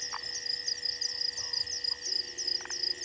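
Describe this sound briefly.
Night chorus of frogs and insects: a rapid, evenly pulsing high trill over steady high drones.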